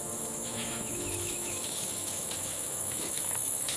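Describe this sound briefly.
Steady high-pitched chorus of insects.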